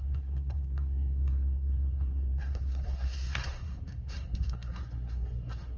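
Pen writing on a sheet of planner stickers: a scattered run of small ticks and scratches, with a brief rustle about halfway through as the sticker sheet is shifted. A low steady hum runs underneath.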